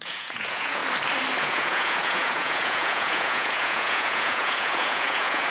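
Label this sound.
applause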